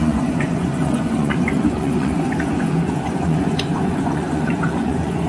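Thick yogurt-masala curry gravy simmering in a pan: a low, steady bubbling with small scattered pops and blips.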